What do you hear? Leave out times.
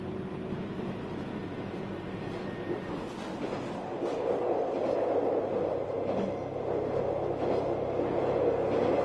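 JR KiHa 120 diesel railcar under way, heard from inside the car.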